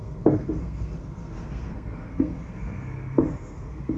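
Marker pen writing on a whiteboard: faint scratching of the felt tip, with several short sharp taps as strokes start and end.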